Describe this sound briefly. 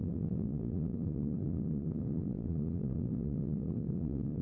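Airbus A320 on its takeoff roll and climb-out, heard from inside the cabin: a steady, loud engine and airflow noise at takeoff power, deep and even.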